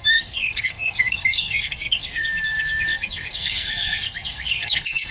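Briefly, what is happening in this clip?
Small songbirds calling and singing: busy high chirps and trills.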